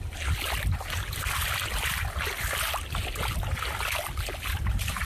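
Feet wading and splashing through a shallow sandy stream, in irregular steps, over wind rumbling on the microphone.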